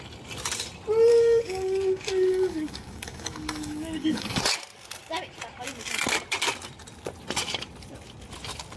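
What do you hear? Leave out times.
Voices calling out in short, unclear bursts on and off.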